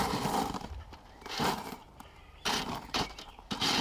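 Pea gravel sliding off a metal spade and landing in a plastic-lined tyre, in about four bursts roughly a second apart.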